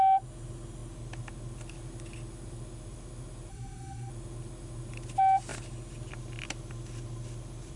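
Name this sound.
OnStar beep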